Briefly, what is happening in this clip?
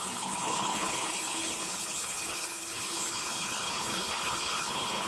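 Makita MLT100 table saw ripping a pine board along the fence: a loud, steady blade whine with the hiss of the cut.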